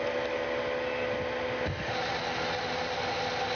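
Truck-mounted forestry crane with a harvester head, its engine and hydraulics running with a steady mechanical hum and a constant tone; a higher hiss rises a little about one and a half seconds in.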